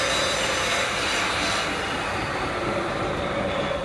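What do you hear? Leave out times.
Steady mechanical noise from a workshop machine, with a thin, high squeal held over it.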